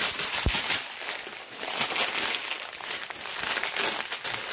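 Strips of small sealed plastic bags of diamond painting drills crinkling as they are handled, with a low thump a little over half a second in.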